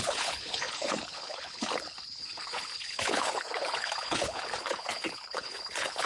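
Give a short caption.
Water sloshing and splashing in a gold pan as it is swirled and dipped in shallow muddy water, with short knocks from gravel and the pan.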